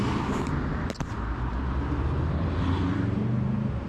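Road vehicle engines running steadily in street traffic, a low hum with a light hiss, and a single sharp click about a second in.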